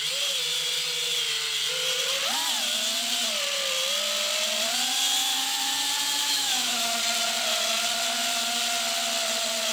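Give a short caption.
FPV quadcopter's brushless motors and propellers, heard close up from its onboard camera.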